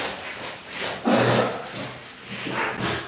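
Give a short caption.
Muffled household knocks and rustling from an unseen room, in several separate bursts.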